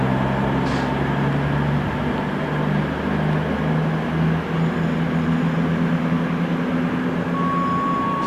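Diesel locomotive hauling a loaded log freight train away, its engine running steadily with the note stepping up a little about two or two and a half seconds in. A steady high tone sounds near the end.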